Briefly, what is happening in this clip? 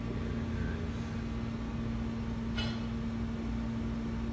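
Mori Seiki MV-40B vertical machining center running with a steady hum and one constant tone.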